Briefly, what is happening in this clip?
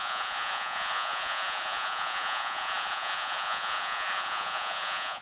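Tractor-mounted round-bale wrapper running with the tractor, turning a haylage bale and winding stretch film around it: a steady mechanical hiss and whir.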